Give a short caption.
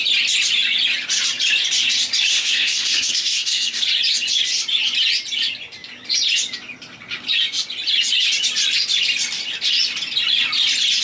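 Several budgerigars chattering and warbling in a dense, continuous stream of quick chirps.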